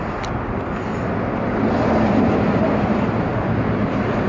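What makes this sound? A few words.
car traffic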